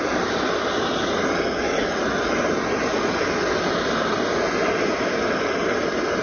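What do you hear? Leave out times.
Handheld gas torch flame burning with a loud, steady hiss while it heats a copper pipe fitting for soldering.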